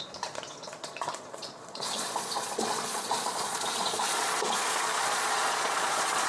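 Raw chicken wings tipped from a metal bowl into hot oil in a wok: a faint sizzle of green onion and ginger frying jumps to a much louder, steady sizzle about two seconds in as the wings hit the oil, growing slightly louder toward the end. A few light knocks sound over the sizzle.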